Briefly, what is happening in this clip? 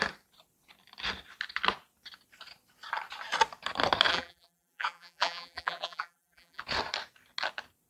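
Stiff paper and card parts of a paper toy being handled close up.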